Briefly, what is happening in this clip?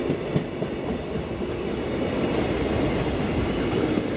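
Container freight train running past close by: the steady rumble of its loaded container flatcars' steel wheels on the rails, with repeated clicking over rail joints.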